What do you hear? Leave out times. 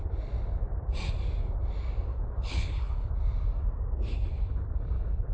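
Heavy, laboured breathing from an anime character: about five pairs of in-and-out breaths, evenly spaced, over a steady low rumble.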